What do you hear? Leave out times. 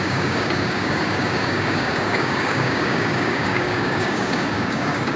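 Steady, loud machinery din of a ceramic plant's clay extrusion line, with a low hum and scattered light clicks.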